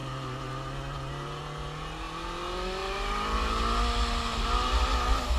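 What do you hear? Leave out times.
Formula Student race car's engine heard from onboard, running hard around a circuit. The revs rise and fall again and again, with several sharp drops.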